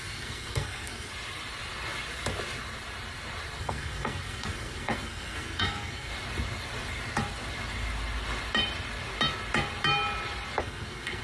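Shrimp sizzling faintly in a metal frying pan while being stirred with a spatula that knocks against the pan about fourteen times. A few knocks make the pan ring briefly, and the knocks come closer together in the second half.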